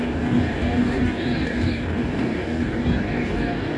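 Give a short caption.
Indian Railways passenger coaches rolling past on the track.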